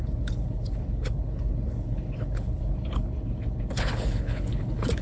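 Close-up chewing of a mouthful of kimchi fries with spicy pork, with small scattered mouth clicks and a fork scraping in a cardboard takeout box. A brief rustle about four seconds in and a sharper click about five seconds in.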